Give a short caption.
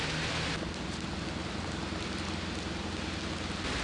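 Heavy rain pouring onto wet city streets, a steady hiss of water on pavement, with the level jumping abruptly several times between takes.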